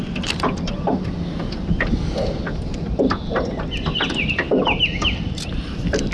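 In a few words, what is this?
bird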